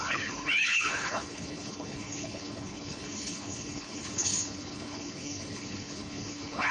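Two cats caterwauling at each other in a fight, with rising and falling yowls that break into a loud screech about half a second in as they clash. Another short screech comes near the end.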